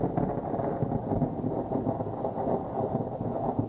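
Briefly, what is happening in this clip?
Rolling thunder from a thunderstorm: a long, low, crackling rumble that slowly dies away.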